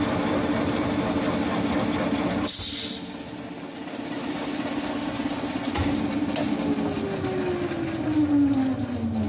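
Valve-guide spot-facing machine cutting on a cast-iron Pontiac cylinder head: the spindle runs with a steady hum, then a short loud hiss about three seconds in, after which it goes quieter. A sharp click comes about six seconds in, and near the end a whine falls steadily in pitch.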